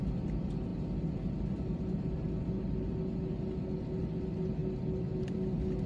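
Cabin noise of an Airbus A320 rolling slowly on the ground: a steady rumble of its jet engines at low power, with a low hum and a higher steady tone that comes in about two and a half seconds in.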